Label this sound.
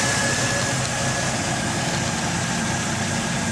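car engine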